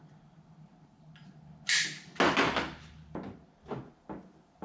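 Electrical tape being pulled off its roll in a run of short rasping strips, with a sharp snap about two seconds in and the loudest rasp just after it.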